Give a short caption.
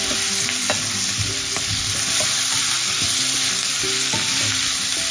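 Shredded cabbage and potatoes sizzling in hot oil in a stainless steel pan while being stirred with a wooden spoon, a steady hiss with small scraping ticks.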